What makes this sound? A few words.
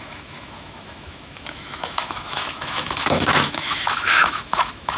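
scissors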